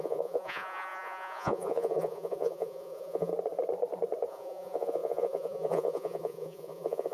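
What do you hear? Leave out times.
Underwater audio from a camera submerged in a trout river.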